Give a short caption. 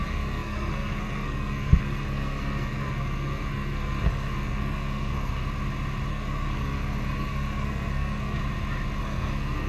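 Light propeller airplane's piston engine and propeller droning steadily in cruise, heard from inside the cabin.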